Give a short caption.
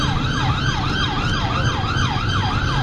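Emergency vehicle siren on an NHS Blood Service response car, sounding a fast yelp.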